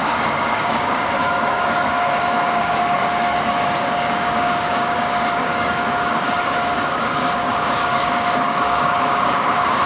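O-gauge model train, New York Central F-unit diesel locomotives pulling passenger cars, rolling steadily along the track with a steady whine from its motors or sound system.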